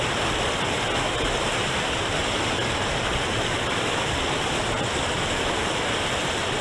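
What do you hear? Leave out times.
River rapids rushing over rocks: a steady, loud roar of whitewater.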